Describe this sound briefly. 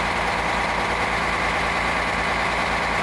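Mercedes-Benz OM457hLA inline-six diesel of a Citaro bus running steadily at a raised 1300 rpm with no load, warming up to operating temperature. It is heard close up at the open engine bay.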